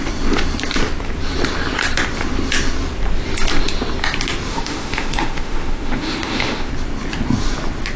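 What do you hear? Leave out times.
A person chewing crunchy coconut crackers while a plastic snack packet crinkles in their hands, making a run of short, sharp crackles.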